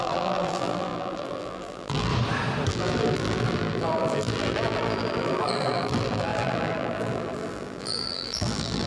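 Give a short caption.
Basketball bouncing and thudding on a gymnasium court floor during play, with short high-pitched squeaks now and then, all echoing in the large hall.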